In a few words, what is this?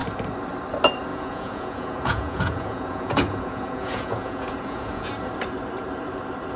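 hand tools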